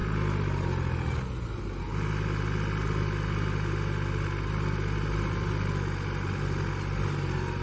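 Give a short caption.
Powertrac tractor's diesel engine revving hard while stuck in mud, the revs dropping briefly a few times and picking back up.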